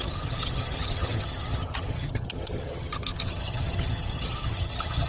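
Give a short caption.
Water splashing and trickling as a hooked catfish is fought in to the bank, with a few sharp clicks and a steady low rumble underneath.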